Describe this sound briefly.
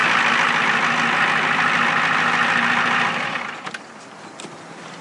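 Ford F-series pickup truck driving through snow, its engine and tyres loud and steady.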